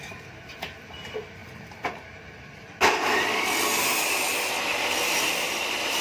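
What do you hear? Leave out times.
A few light knocks of metal parts being handled.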